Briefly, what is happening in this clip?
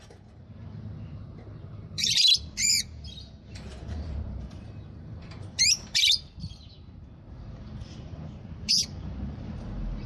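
Lovebirds giving loud, shrill, high-pitched calls, mostly in pairs.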